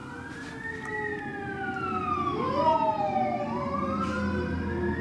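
Several sirens wailing at once, their pitch sliding slowly up and down, growing louder as they approach, with a low vehicle rumble building near the end.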